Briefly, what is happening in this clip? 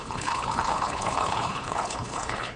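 Water poured from a stainless steel stovetop kettle into a ceramic mug.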